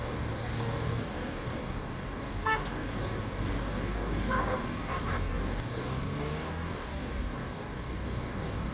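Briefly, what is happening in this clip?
Busy city street traffic: car and taxi engines running and passing, with a few short horn toots.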